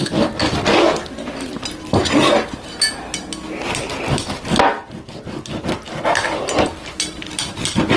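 Chef's knife cutting a raw beef roast into pieces on a plastic cutting board: irregular scrapes and knocks of the blade on the board. One sharp knock about halfway through is the loudest.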